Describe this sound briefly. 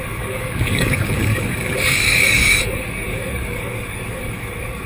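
A diver breathing underwater through a regulator.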